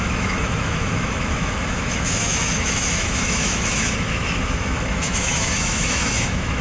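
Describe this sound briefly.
Handheld power grinder running continuously against the car's sheet-metal body.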